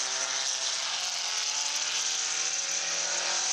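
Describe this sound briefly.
Several mini stock race car engines running around a dirt oval, many overlapping engine notes rising and falling in pitch as the cars go through the turns.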